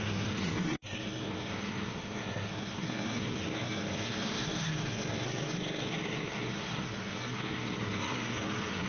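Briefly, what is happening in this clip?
Street traffic noise.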